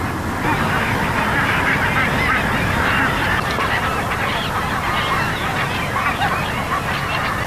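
A flock of geese honking, many short overlapping calls, growing denser about half a second in, over a steady low rumble.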